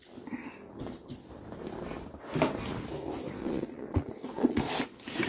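Rustling and a few light knocks as a shipping package is picked up and handled close to the microphone. The noise grows louder about two and a half seconds in.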